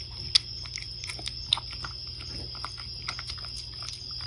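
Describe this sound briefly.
A cat eating warmed canned cat food from a bowl: faint, wet chewing and small clicking mouth sounds throughout, over a steady high whine and low hum.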